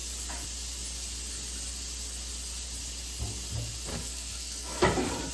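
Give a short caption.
Kitchen faucet running steadily into a stainless sink.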